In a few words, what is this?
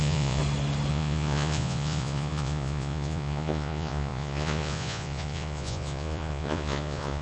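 engine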